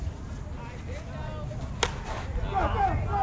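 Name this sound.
softball bat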